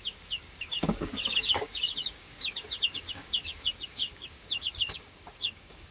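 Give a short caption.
A brood of two-week-old chicks peeping without pause, many short high chirps overlapping.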